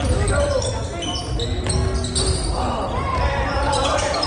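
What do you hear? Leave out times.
Basketball bouncing on a hardwood gym court amid players' and spectators' voices in a large, echoing gym.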